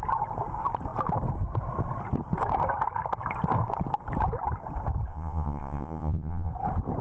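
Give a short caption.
Muffled, irregular water rushing and gurgling heard through an underwater camera housing as a freediver swims.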